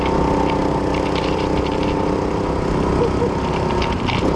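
Go-kart's small petrol engine running steadily under way, heard from the driver's seat.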